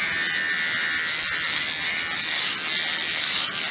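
Electric hair clippers running with a steady buzz as they are drawn over a man's closely shaved scalp, cutting the stubble.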